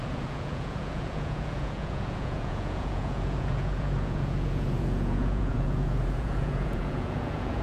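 Steady vehicle engine and road noise: a low engine hum under a constant rushing noise.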